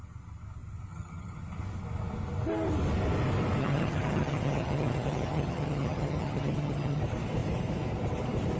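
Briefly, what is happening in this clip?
A diesel-hauled passenger train approaching and growing steadily louder.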